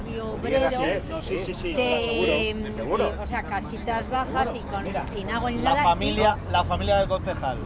Pacífico, Madrid, Madrid, Spain - Pacífico Puente Abierto - Transecto - 07 - Calle Caridad
Pacífico Puente Abierto - Transecto - Calle Caridad